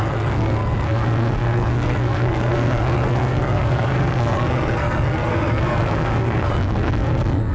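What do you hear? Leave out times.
Steady low rumbling outdoor background noise, even in level, with no distinct calls or impacts.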